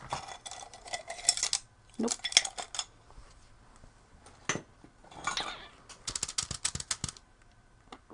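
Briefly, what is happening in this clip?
Small hard objects clinking and rattling against each other in a container as art supplies are rummaged through, in several bursts of clatter.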